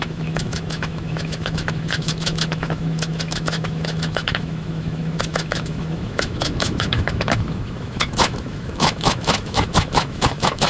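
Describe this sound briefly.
Kitchen knife slicing snow peas on a cutting board.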